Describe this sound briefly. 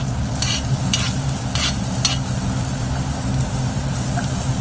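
Salmon fillets sizzling as they fry in a pan, over a steady low hum.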